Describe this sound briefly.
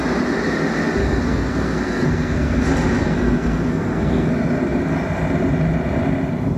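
Themed ambient soundtrack played inside a wooden ark exhibit, meant to evoke being aboard the ark.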